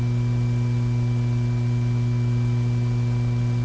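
Steady electrical hum: a strong low hum with several fixed higher tones over it, unchanging throughout, with no clack of the gun's bolt or any other action sound.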